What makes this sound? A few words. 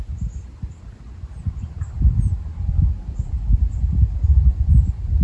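golf club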